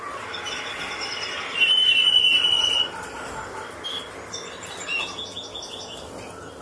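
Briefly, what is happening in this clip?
Caged European goldfinches chirping and calling at the nest, a busy mix of short chirps, repeated arched notes and trills.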